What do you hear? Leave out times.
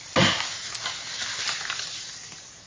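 Footsteps crunching through dry leaves, twigs and undergrowth.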